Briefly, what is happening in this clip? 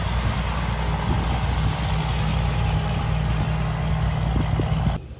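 Rice combine harvester at work.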